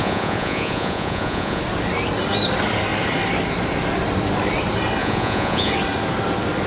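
Steady outdoor background noise with a few brief, high bird chirps, one near the middle and one about five and a half seconds in.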